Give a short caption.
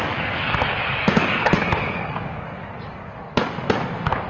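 Aerial firework shells bursting overhead.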